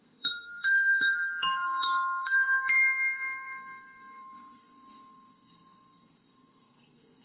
little chimes
Some xylophone thing I've had since I was a kid